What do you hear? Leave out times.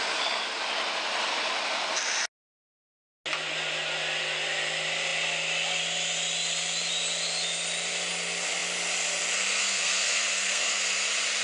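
Turbocharged diesel engine of a limited pro stock pulling tractor running flat out under load down the track.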